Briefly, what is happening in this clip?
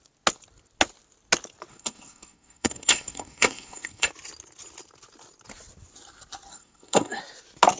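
A bucket of loose rubble tipped out onto rocks, a short rushing clatter.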